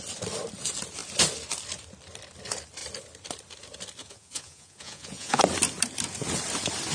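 Dry bamboo leaves and thin stems rustling and crackling, with scattered sharp snaps, as someone moves through a dense bamboo thicket; a short lull about halfway, then the rustling picks up again.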